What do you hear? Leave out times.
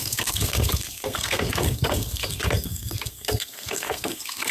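Chickens pecking and drinking at a shallow metal water basin: many sharp taps of beaks on the metal and in the water.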